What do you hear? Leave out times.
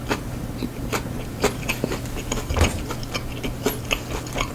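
Close-miked chewing and biting of food.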